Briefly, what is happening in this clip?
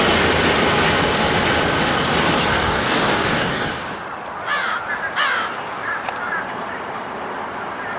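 EMD GP30 diesel locomotive running loud while hauling passenger coaches.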